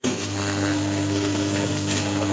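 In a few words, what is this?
hum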